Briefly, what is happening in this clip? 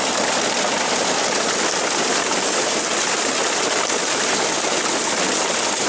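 Tractor-drawn reaper-binder working steadily through standing corn: a continuous mechanical clatter of the cutter knife, reel and conveying gear with the rustle of cut stalks, and the tractor running underneath.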